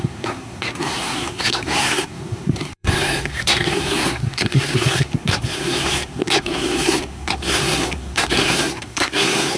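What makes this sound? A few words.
chainsaw file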